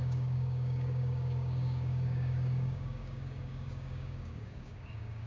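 Steady low engine rumble from digging machinery working in the street, much quieter from about two and a half seconds in.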